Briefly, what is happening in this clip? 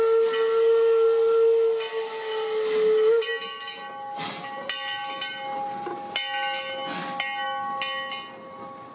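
Steam locomotive whistle blowing the grade-crossing signal: two long blasts, a short one and a final long one.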